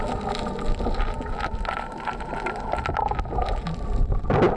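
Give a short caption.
Underwater recording: air bubbles gurgling and crackling with many sharp clicks over a low rumble, and a steady high whine that wavers slowly in pitch.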